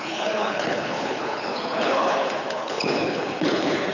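Sneaker squeaks and footsteps on an indoor badminton court between rallies, with a few sharp knocks and voices in the echoing hall.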